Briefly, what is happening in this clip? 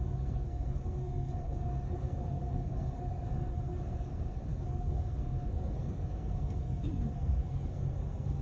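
Steady running noise inside a moving Dubai Metro train carriage: a low rumble with a steady humming tone over it and a few faint ticks.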